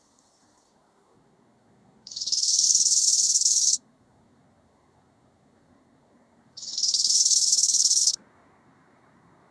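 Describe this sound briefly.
Bow-winged grasshopper (Chorthippus biguttulus) stridulating, rubbing its hind legs against its wings.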